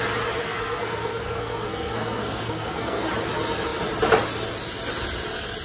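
Steady hum and hiss of machinery on a metal fabrication shop floor, with a single short metallic clank about four seconds in as a large steel pipe section is handled on a steel workbench.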